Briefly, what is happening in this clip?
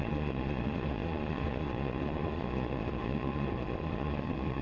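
Ducati motorcycle engine running at speed with heavy wind rush over a bike-mounted camera.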